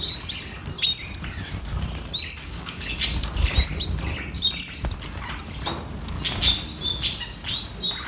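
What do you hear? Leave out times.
Aviary colony of small finches calling.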